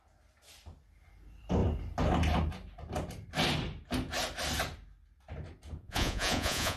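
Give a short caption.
Repeated knocks, thuds and scraping as a large, heavy object is carried down a staircase, with footsteps on the steps.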